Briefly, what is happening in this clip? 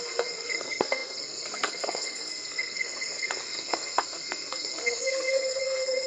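Dense tropical insect chorus: a steady high buzzing and shrilling with scattered short ticks.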